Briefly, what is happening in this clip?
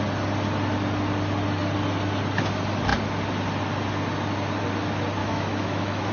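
A steady low machine hum runs throughout, with fainter tones above it that come and go, and a few sharp clicks and knocks scattered through.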